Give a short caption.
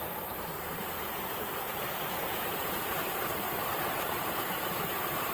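Water rushing and churning down a narrow channel from a lake drain outlet, a steady rush that grows louder as the microphone nears it.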